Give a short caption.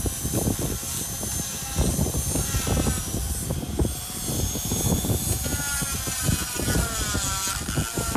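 Handheld rotary power tool with a burr bit grinding into a stone arch: a motor whine that dips and rises as the bit bites into the stone and is eased off, over a gritty scraping.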